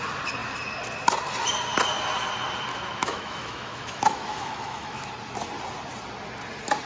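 Pickleball rally: hard paddles striking the hollow plastic ball, about six sharp pops spaced irregularly a second or so apart, some with a short ringing tail.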